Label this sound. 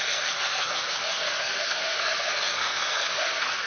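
angle grinder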